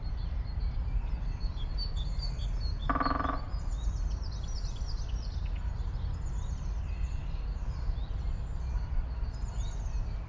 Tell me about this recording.
Großer Buntspecht, great spotted woodpecker (Dendrocopos major). I've heard quite a few this morning, but this one was special. He has choosen a nesting box for bats, high above in a tree, as a resonance box for his drumming performance. That made his sound definitely the most impressive and loudest one among the other woodpeckers here. And it was successful, after a few minutes, a female bird showed up and they left the tree together. (SD702, DPA4060)